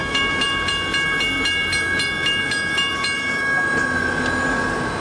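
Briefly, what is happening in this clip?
A passenger train running by, a loud steady rumble of wheels and engine.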